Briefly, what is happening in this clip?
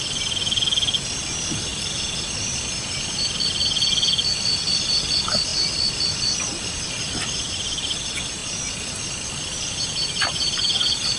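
Night insects chirping.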